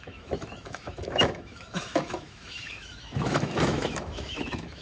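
Metal cabin door of an old airliner fuselage being unlatched and pulled open by hand: a few sharp knocks and clicks from the latch, then a louder rattle lasting about a second, a little past halfway.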